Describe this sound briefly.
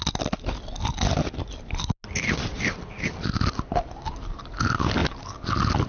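Close-miked chewing of crunchy snacks.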